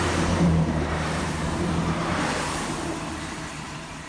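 Great Western Railway diesel multiple unit passing close at speed: its diesel engines hum together with wheel and rail noise. Loudest about a second in, then fading steadily as it draws away.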